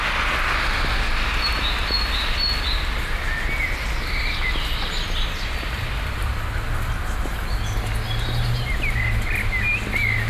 Bavariaring, Munich 德國 - Walking the streets in the morning
Morning, walking the streets, Traffic Sound, Voice traffic lights